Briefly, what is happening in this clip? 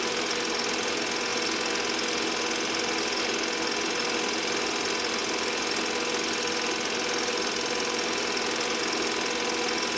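Home-movie film projector running: its motor and film-pulling mechanism make a steady, fast mechanical clatter with a hum, unchanging throughout.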